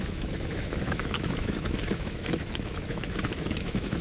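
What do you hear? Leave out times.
Mountain bike rolling downhill over a rocky mule track and dry leaves: continuous tyre rumble and crackle, with frequent clicks and rattles from the bike over the stones.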